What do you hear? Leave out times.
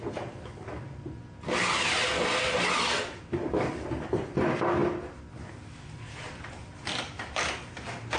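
Cordless drill driving pocket-hole screws into a wooden butt joint, in three runs.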